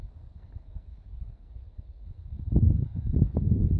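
Wind buffeting the camera's microphone: an irregular low rumble that swells into a louder gust a little under three seconds in.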